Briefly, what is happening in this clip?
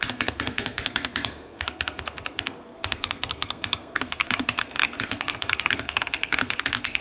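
Fast typing on a mechanical keyboard in a sound test.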